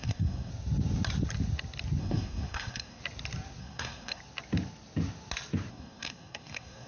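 Sharp clicks and knocks from a BB gun being handled and worked, the strongest about every second and a half, with duller low thumps between.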